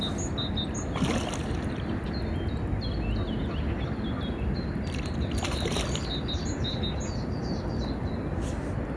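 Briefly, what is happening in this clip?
Shallow river water sloshing and splashing, with several sharper splashes, as a hooked mirror carp thrashes beside a wading angler and is drawn into the landing net.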